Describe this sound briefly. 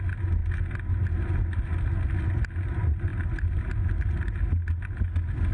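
Steady low rumble of wind buffeting and road vibration picked up by a GoPro camera mounted on the seat post of a moving bicycle.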